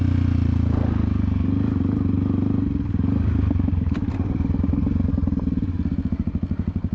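Dirt bike engine running at low, steady revs while the bike rolls along a dirt track, its firing pulses loud and even; near the end it settles into a slower chug.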